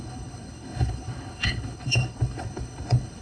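A few faint metallic clicks from a hex key and the bolts of an aluminium motor mount clamp on a skateboard truck: four light ticks in the second half, two of them with a short ring.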